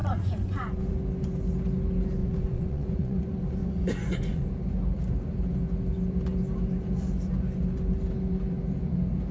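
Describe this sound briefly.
Steady low drone inside a jet airliner's cabin as it taxis.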